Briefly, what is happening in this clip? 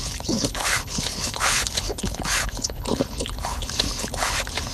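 French bulldog gnawing on a twisted chew stick: irregular crunching and clicking bites with wet chewing between them.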